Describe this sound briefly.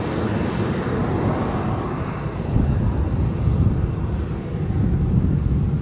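Boeing 737-800's CFM56-7B turbofan engines running as the jet taxis past.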